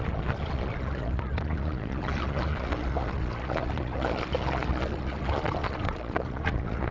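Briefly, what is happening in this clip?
Sea water splashing and sloshing, with a steady low hum from a boat motor and a few louder splashes. There is wind on the microphone.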